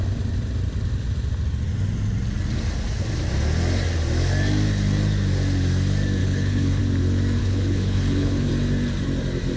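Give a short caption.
ATV engines running with a steady low drone.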